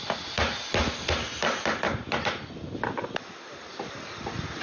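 Wooden mallet knocking a wooden key down into a timber joint, about three blows a second for roughly two and a half seconds, then a few lighter knocks before it stops.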